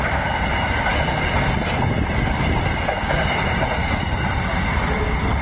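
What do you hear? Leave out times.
Loaded grain train's hopper wagons rolling past, a steady rumbling rush of wheels on rail with wind buffeting the microphone.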